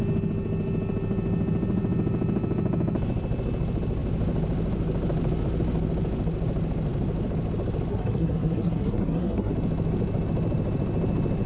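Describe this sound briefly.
Cabin noise of a Robinson R66 helicopter's turbine engine and rotors running steadily, a heavy low drone with a thin high whine over it, as it comes in to land.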